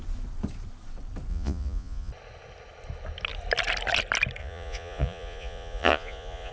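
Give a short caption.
Low rumble and scattered knocks on a boat.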